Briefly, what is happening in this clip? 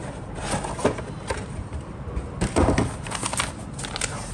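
A plastic model kit being unpacked by hand: the paper instruction sheet and plastic-bagged sprues rustle and crackle against the cardboard box.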